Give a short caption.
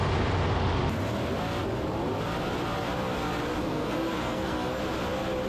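Dirt late model race car's V8 engine running at racing speed, its pitch rising and falling as the throttle comes on and off.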